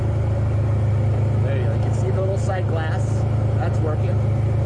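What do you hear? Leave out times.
Pontiac Fiero engine idling steadily with the air conditioning on full and the compressor engaged, while the low-charged system takes on R134a refrigerant.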